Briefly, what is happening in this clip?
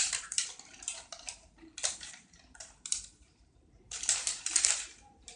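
Crinkly plastic wrapping being torn and crumpled off a toy ball, in several crackling bursts with short pauses between them.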